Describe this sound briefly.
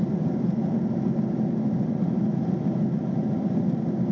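Cabin noise of a Boeing 767-400ER in cruise: the steady, even rush of engines and airflow heard at a window seat over the wing.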